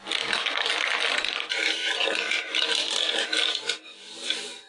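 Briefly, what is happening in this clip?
Baking-paper liner crinkling and rustling, with light scraping against the metal round cake tin, as a baked sponge cake is eased out of it.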